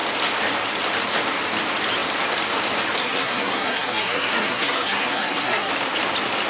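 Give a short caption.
Heavy rain falling steadily: an even hiss with scattered drop ticks.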